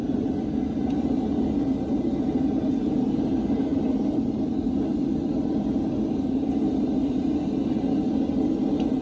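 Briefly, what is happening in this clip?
Steady low rumble of motor traffic.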